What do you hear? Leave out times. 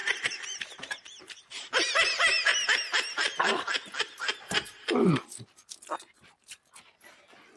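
Eating by hand: scattered small clicks and smacks of mouths chewing and fingers working rice on plates.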